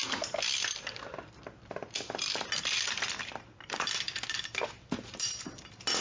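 Steel arms and jaws of a large 8-inch jaw puller clinking and rattling against a ZF S5-42 transmission gear and shaft as the puller is set up by hand. The metal knocks come in irregular bunches.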